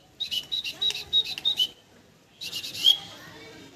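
A whistle blown in a quick run of short high blasts, then after a pause one longer blast that rises at its end about three seconds in: a pigeon keeper's call to bring his pigeons to him.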